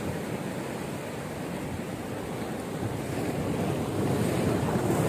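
Sea waves washing and breaking against shoreline rocks, with wind on the microphone; the surf grows louder about three and a half seconds in.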